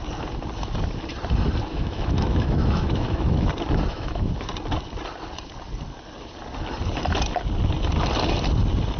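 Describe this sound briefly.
Mountain bike riding fast down dirt singletrack: heavy wind buffeting on the microphone and tyre rumble over the trail, with scattered clicks and rattles from the bike as it goes over bumps.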